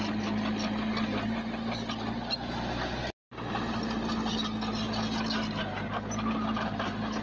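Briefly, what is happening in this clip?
Heavy diesel earthmoving machinery running steadily under load, with light clatter over the engine.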